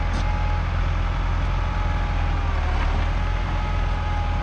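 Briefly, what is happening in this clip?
Ford 6410's 4.4-litre four-cylinder diesel engine running steadily under load as the tractor pulls a reversible plough through the soil.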